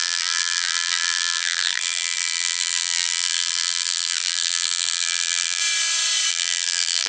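Small high-speed rotary tool running with a high whine, its pitch dipping briefly several times, then a harsh noisy rasp near the end.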